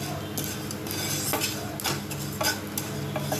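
A spatula stirring whole spice seeds (cumin, fennel, ajwain and fenugreek) around a dry nonstick frying pan, with scattered light scrapes and clicks against the pan as the seeds are dry-roasted.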